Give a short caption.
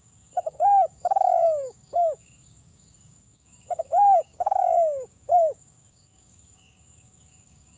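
Spotted dove cooing.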